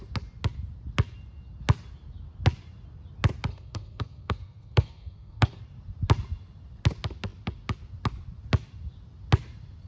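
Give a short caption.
A basketball being pounded hard on an asphalt court.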